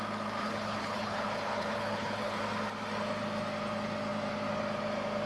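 Fishing boat's inboard engine running steadily: a constant hum with a few fixed tones that hold the same pitch throughout.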